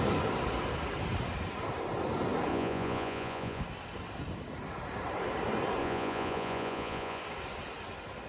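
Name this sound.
ocean waves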